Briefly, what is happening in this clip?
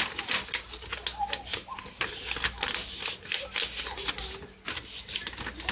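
A sheet of paper being folded and creased by hand: rustling with many small crackles and taps.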